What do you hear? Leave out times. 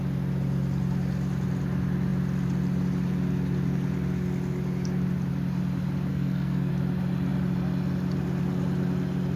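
Motorboat engine running steadily, a low droning hum as the wooden boat pushes against the current.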